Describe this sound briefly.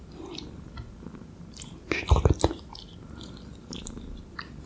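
Ferret chewing and nibbling food close to the microphone, many small moist clicks and crunches.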